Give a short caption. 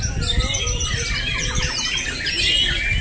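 Many caged white-rumped shamas (murai batu) singing at once, a dense overlapping mix of fast rising and falling whistles and chirps, with people's voices underneath.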